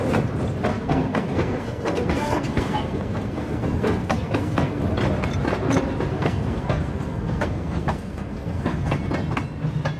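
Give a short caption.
Log train's railcars rolling slowly past on jointed rail, the wheels clicking and clacking over the rail joints.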